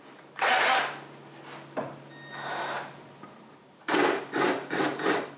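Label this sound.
power drill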